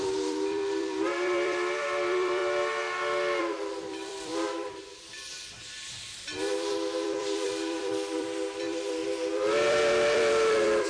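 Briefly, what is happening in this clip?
Black River & Western steam locomotive No. 60, a 2-6-0, blowing its chime whistle in a string of long and short blasts over the hiss of steam venting from its cylinder cocks.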